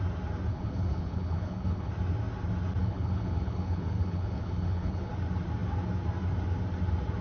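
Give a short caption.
Steady low mechanical hum, like a fan.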